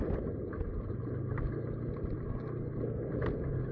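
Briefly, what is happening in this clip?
Off-road vehicle driving along a rough dirt track: a loud, steady engine hum whose pitch shifts a little now and then, under a heavy low rumble of tyres and wind on the microphone.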